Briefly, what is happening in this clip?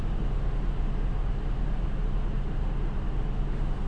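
Isuzu Erga city bus's diesel engine idling steadily while stopped, heard from the driver's seat.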